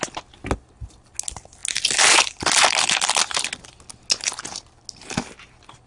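A trading card pack's wrapper being torn open and crinkled, with two loud crinkly rushes about one and a half and two and a half seconds in, among small clicks and rustles as the cards inside are handled.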